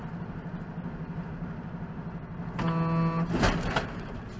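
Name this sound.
vehicle crash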